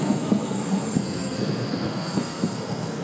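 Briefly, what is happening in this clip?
Keikyu 2000 series electric train pulling out of the station.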